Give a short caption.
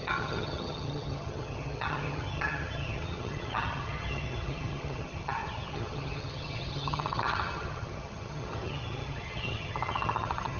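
Wild turkeys calling.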